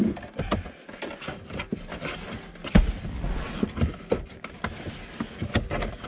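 Scrapes, rustles and clicks of a metal wire snake being pushed up through a truck's floor carpet and hands feeling for it under the dash, with one sharp knock about three seconds in.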